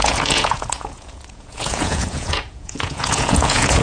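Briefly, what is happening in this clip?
Translucent blue slime with star glitter and embedded beads being squeezed and kneaded by hand.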